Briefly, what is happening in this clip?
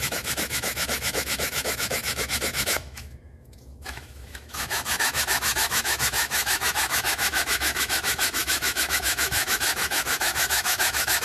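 Sandpaper on a hand sanding block rasping in quick back-and-forth strokes over an aluminum seat molding, block-sanding the dented trim.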